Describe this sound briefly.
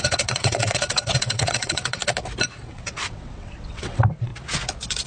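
Whisk beating thick egg-and-flour batter in a glass bowl: fast, steady clicking and scraping against the glass.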